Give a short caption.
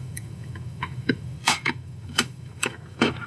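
Snap-fit clips of the M5Paper's white plastic case clicking and snapping as a plastic spudger pries the halves apart. A string of irregular sharp clicks.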